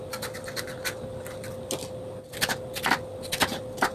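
Kitchen knife cutting a yellow bell pepper on a wooden cutting board: faint light taps at first, then sharper knocks of the blade striking the board from about two and a half seconds in.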